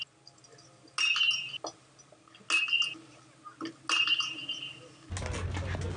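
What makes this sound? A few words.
baseball bat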